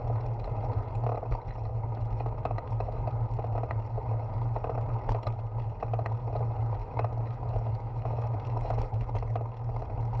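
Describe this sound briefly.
Bicycle rolling over a concrete path, heard through a handlebar-mounted GoPro: a steady rumble of tyre and handlebar vibration with occasional short knocks.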